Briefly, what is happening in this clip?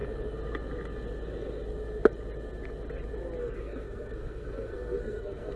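Steady running hum of a fire engine.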